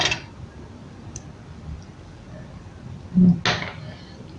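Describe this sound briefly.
A few soft clicks and knocks of a spoon and fork against dishes.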